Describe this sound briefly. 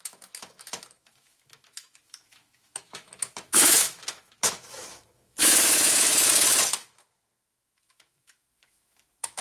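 A power tool running in short rattling bursts, about six of them, each stopping suddenly. It is driving a threaded part in and out on thick assembly lube to burnish tight, mismatched threads. Faint handling clicks come between the bursts.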